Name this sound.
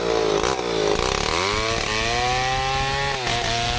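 chainsaw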